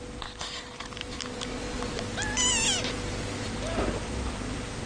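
A young kitten mewing: one high, wavering mew about two and a half seconds in, then a shorter, fainter one about a second later. A few sharp clicks come before it in the first two seconds.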